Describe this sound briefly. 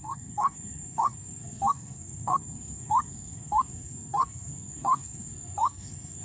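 White-breasted waterhen calling.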